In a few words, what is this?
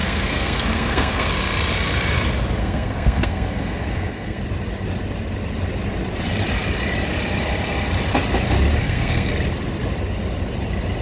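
bagging hopper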